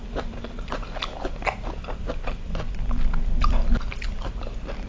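Close-miked chewing of a mouthful of food, with many short wet clicks from the mouth.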